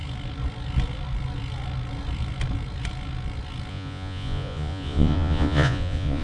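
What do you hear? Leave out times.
Wind and road rumble on a bicycle-mounted microphone.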